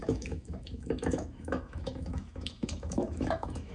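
Sauce-coated meatballs sliding out of a stainless steel mixing bowl into a slow cooker crock: a string of soft wet plops and taps, with one louder tap about three seconds in.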